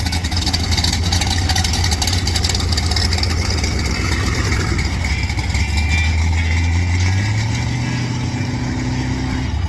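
Hot-rod engines running with a deep, loud rumble as cars pull out along the lane. The engine note rises about seven seconds in, and the sound cuts off abruptly near the end.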